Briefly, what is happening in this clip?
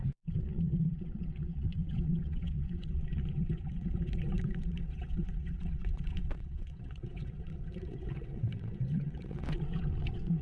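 Underwater sound: a steady, muffled low rumble of moving water with scattered faint clicks and crackles.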